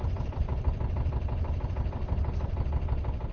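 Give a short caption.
Narrowboat's diesel engine idling with a steady, even beat.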